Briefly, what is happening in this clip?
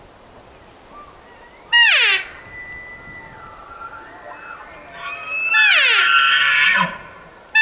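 Bull elk bugling: several high, whistling calls that slide steeply down in pitch, some holding a high note first.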